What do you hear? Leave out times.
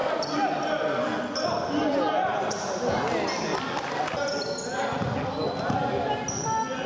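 Basketball game sounds echoing in a large sports hall: a ball bouncing on the court floor, sneakers squeaking, and players and spectators calling out.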